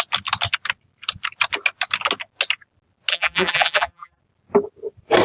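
Computer keyboard being typed on: quick bursts of key clicks as a short phrase is entered, with pauses between bursts and a couple of separate clicks near the end.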